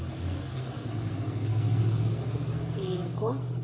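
Low engine rumble of a passing motor vehicle, swelling to its loudest about halfway through and then easing off.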